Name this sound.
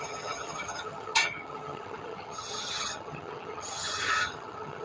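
wood lathe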